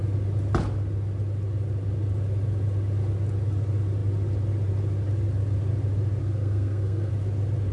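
Squid simmering and sizzling in sauce in a nonstick wok, over a steady low electrical hum. One sharp tap about half a second in.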